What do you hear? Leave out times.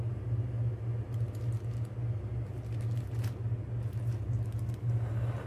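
A steady low rumble from an unseen machine, with a few faint crinkles of plastic bags being handled.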